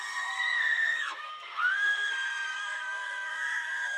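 Excited, high-pitched screaming in celebration: one long held scream breaks off about a second in, and a second long scream starts shortly after and runs on. Other voices shout and cheer underneath.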